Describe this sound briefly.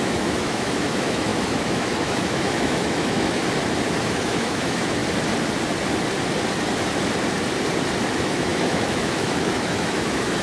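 Loud, steady rush of river water pouring through whitewater rapids, unchanging throughout.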